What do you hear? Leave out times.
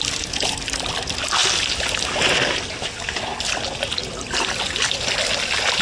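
Water trickling and splashing as African elephants drink and wade at the water's edge, with irregular louder splashes.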